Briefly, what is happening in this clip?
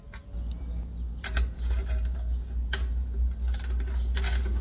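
Hand ratchet wrench clicking in short irregular runs while tightening the bolts that hold the pump's motor and pipe clamp to a stainless steel pressure tank.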